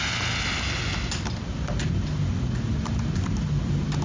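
Laptop keyboard keys pressed one at a time, faint separate clicks about two or three a second, on a Lenovo Yoga 730-15 being typed across its letter keys to test for keys that do not register. The tail of a whoosh fades out in the first second.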